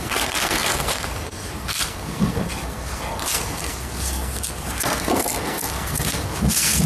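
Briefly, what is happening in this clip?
Plastic bag lining crinkling and rustling in irregular short crackles as hands sprinkle coarse salt over pieces of raw meat and rub it in, salting the meat for drying.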